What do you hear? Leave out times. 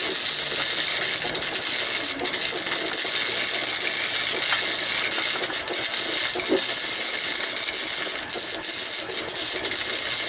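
Arc welding steel angle iron.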